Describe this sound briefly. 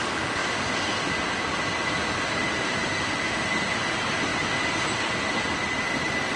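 Freight cars rolling past on a sharp curve, their wheel flanges squealing against the rails in long steady high-pitched tones over the rumble of the wheels.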